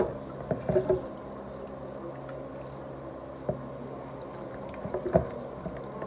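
Tap water running steadily over raw pork chops being rinsed by hand in a plastic colander in a stainless steel sink, with splashing and a few sharp clunks as the meat is handled and knocks against the colander, the loudest about five seconds in.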